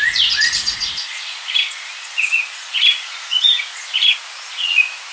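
Songbirds chirping faintly: a dozen or so short, high chirps, some sliding downward, scattered irregularly over quiet outdoor hiss.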